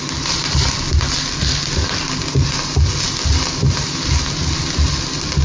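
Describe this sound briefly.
Diced vegetables sizzling in oil in a nonstick frying pan, stirred with a spatula that scrapes and knocks against the pan.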